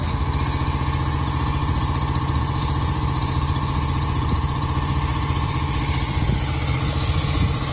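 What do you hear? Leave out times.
Small gasoline engine of a pressure washer running steadily, with the hiss of a foam cannon spraying over it.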